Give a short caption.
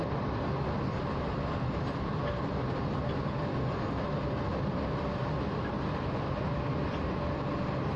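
Scania coach cruising at highway speed, heard from the driver's cab: a steady drone of engine and road noise with a faint, thin, steady whine.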